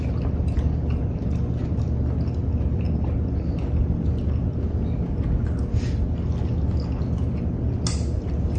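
Close-miked chewing and eating sounds from a seafood boil in butter sauce: scattered wet smacks and soft clicks over a steady low hum, with one sharper click about seven and a half seconds in.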